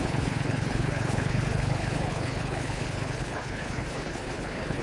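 A low engine hum from an unseen motor, swelling over the first couple of seconds and then slowly fading, over a steady background hiss.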